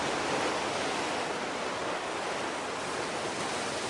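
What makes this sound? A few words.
waves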